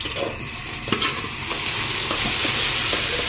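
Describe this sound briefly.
Pre-cooked squid pieces tipped from a metal pot into a hot pan of sautéed onion and chili. A couple of metal clanks come first.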